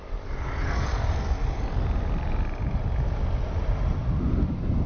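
Honda NC750X parallel-twin motorcycle engine running as the bike pulls away and rides on, a steady low rumble that swells about a third of a second in, with wind rush on the camera's microphone.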